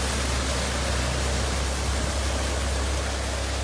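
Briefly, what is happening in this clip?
Steady rushing noise of heavy rain and tyres in standing floodwater, heard from inside a moving car, over a constant low rumble.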